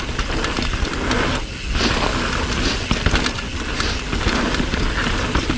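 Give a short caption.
Wind rushing over the microphone and tyres rolling over packed dirt as a Yeti mountain bike descends a singletrack at speed, a steady rushing noise broken by a few short knocks as the bike goes over bumps.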